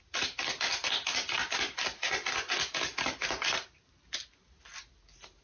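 Deck of tarot cards being shuffled by hand: a fast run of card flicks, several a second, for about three and a half seconds. A few single card clicks follow near the end.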